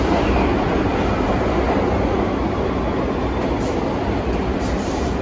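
New York City subway train pulling into the station alongside the platform: a steady, loud rumble of wheels on the rails, with a few short high hisses near the end.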